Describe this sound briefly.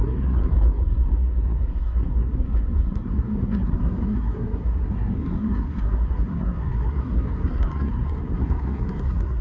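Cabin noise of a Boeing 737 MAX 8 with CFM LEAP-1B engines slowing on its landing rollout along a wet runway.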